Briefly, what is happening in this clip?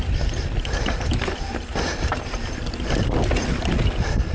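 On-One Codeine mountain bike rolling down a rocky trail: tyres crunching over dirt and stones, with sharp knocks and rattles as it drops over rocks.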